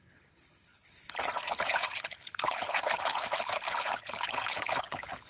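Water splashing and sloshing in a plastic basin as a hand swishes and scrubs plastic toy animals, starting about a second in, with a short lull near the end.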